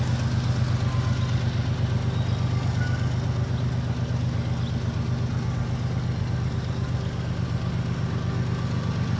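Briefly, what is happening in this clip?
Diesel freight locomotive's engine running at low throttle with a steady low drone as the train creeps forward.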